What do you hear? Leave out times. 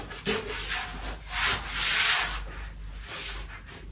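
Hands sliding and smoothing a pasted length of wallpaper against the wall, a quiet, uneven series of swishing rubs. The twisted length is being pushed back into level on its wet paste.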